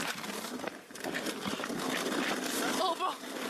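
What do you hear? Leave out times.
A sled sliding and scraping over snow-dusted river ice, a steady rough rushing noise broken by small knocks and bumps.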